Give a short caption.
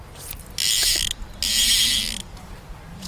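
Fly reel's click-and-pawl ratchet buzzing in a series of short bursts as line is pulled off the reel in pulls.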